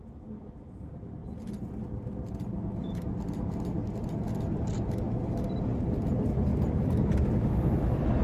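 PKP EP05 electric locomotive setting off with a passenger train: a steady rumble of running gear and motors that grows louder and louder as it draws near and passes close by.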